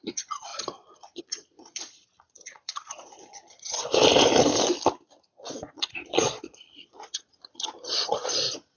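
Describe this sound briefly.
Close-miked eating: crunchy chewing and biting of lettuce wraps with bulgogi, with a few longer, louder slurps of soup from a spoon.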